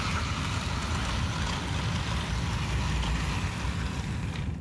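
Two powered Athearn HO scale AC4400 model locomotives running around the track with a train of cars, a steady whirring hiss from their motors and wheels that cuts off just before the end. The owner finds them a little noisy and thinks the used locomotives probably need a good cleaning and maybe lubrication.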